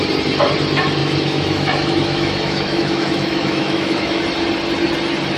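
Steady machine hum with a low drone, in a workshop beside a sleeve labeling machine, with a few light clicks about half a second and two seconds in.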